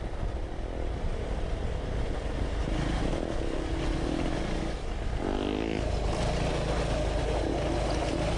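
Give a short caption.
KTM 390 Adventure's single-cylinder engine running under way on a dirt road, its pitch rising and falling with the throttle, over steady wind rumble on the microphone.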